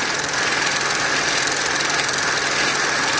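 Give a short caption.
8mm film projector running: a steady mechanical whirr and rattle with hiss and a low hum underneath.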